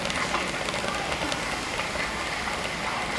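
Steady indoor background noise with faint, indistinct voices.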